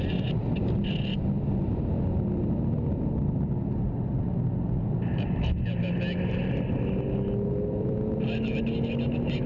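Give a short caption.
Porsche 911 Turbo (997) twin-turbo flat-six heard from inside the cabin over steady road and tyre noise, its pitch climbing several times as the car accelerates through the gears.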